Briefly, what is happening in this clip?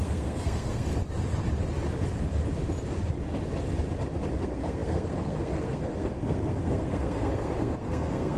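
Freight train cars, covered hoppers and boxcars, rolling steadily past close by: a loud, continuous rumble and clatter of steel wheels on the rails.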